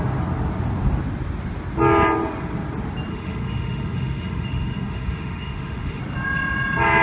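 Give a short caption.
Amtrak GE P42DC diesel locomotive's multi-chime air horn as the train approaches: a long blast, a short toot.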